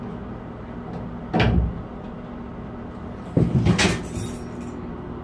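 Hand tools handled at a bathtub's edge: a single knock about one and a half seconds in, then a louder metallic clatter about four seconds in, as pliers are set down on the tub rim.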